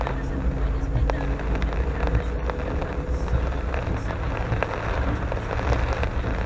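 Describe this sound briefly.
Rain hitting a car's roof and windshield as a dense spray of small ticks, over the steady low rumble of the car rolling slowly on a wet road, heard from inside the car.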